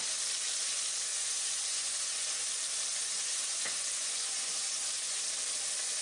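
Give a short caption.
Small flour-coated fish deep-frying in a pot of hot oil: a steady sizzle.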